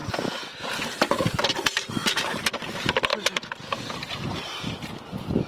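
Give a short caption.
Plastic bottles crinkling and knocking against one another and against a metal bucket as they are handled, a rapid irregular run of clicks and clatters.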